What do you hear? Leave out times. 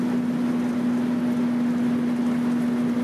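Volvo B10BLE bus's rear-mounted diesel engine heard from inside the passenger saloon, running with a loud, steady drone whose pitch does not change.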